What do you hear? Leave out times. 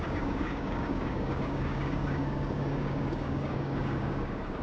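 Four-wheel-drive travel truck driving along a bush track, its engine and road noise running steadily.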